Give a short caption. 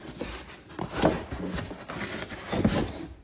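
Foam packing blocks and cardboard box being handled around a boxed battery.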